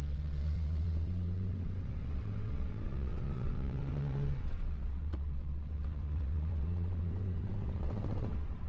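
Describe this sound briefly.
BMW 135i's single-turbo N54 straight-six pulling under acceleration, heard from inside the cabin with the window down, over a steady low road rumble.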